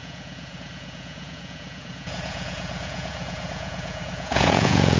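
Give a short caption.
Harley-Davidson Fat Bob 114's Milwaukee-Eight 114 V-twin running through Vance & Hines dual mufflers.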